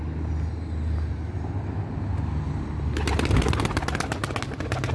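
Tumbler pigeon's wings beating as it takes flight close by: a rapid run of sharp wing claps starting about three seconds in, over a low steady background hum.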